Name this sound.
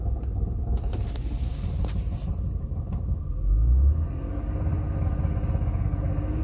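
car engine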